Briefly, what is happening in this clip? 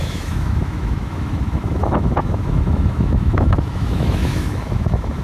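Wind buffeting the microphone over the low rumble of a moving motorcycle.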